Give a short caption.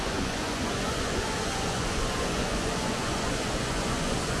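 Steady, even rush of Multnomah Falls, a tall plunging waterfall, heard close to its pool.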